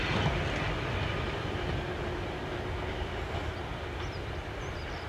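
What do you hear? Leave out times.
A steam-hauled goods train of short wagons and a brake van rolling away along the track, the noise of its wheels on the rails fading steadily as it recedes.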